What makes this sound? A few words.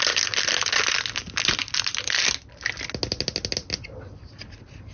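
plastic wrapping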